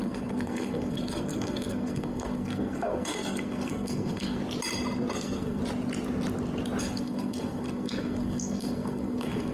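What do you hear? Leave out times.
A child eating fried chicken with his fingers: chewing and smacking with many sharp clicks.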